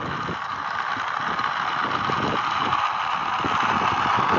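Small wooden model car rolling over rough asphalt: a steady gritty rolling noise with irregular crackle from the wheels on the grit.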